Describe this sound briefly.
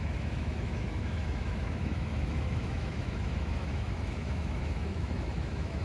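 Engines of several vintage farm and garden tractors running steadily at low speed as they drive past one after another.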